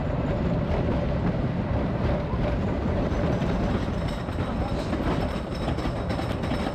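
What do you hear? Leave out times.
Train of a Philadelphia Toboggan Company wooden roller coaster rolling along its track, with a steady rumble and clatter of wheels.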